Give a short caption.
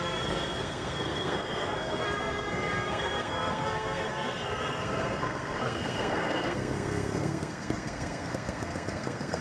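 Traffic jam on wet roads: many engines running under a steady wash of traffic noise, with vehicle horns tooting, some short and some held.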